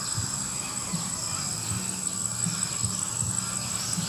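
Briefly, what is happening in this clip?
Steady high-pitched insect chorus.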